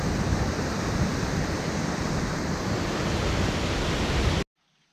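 Mountain stream rushing over small cascades between rocks: a steady rush of water that cuts off abruptly about four and a half seconds in.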